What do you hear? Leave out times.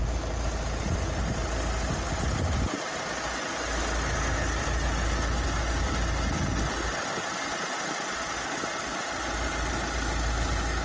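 A Mitsubishi Lancer Evolution VI Tommi Makinen Edition's turbocharged 4G63 2.0-litre four-cylinder idling steadily. Over it is a low, uneven rumble of wind on the microphone that comes and goes.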